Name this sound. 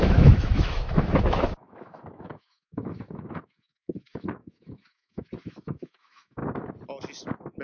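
wind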